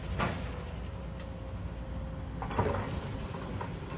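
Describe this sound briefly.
Tracked hydraulic excavator's diesel engine running steadily while it digs into a pile of demolition rubble.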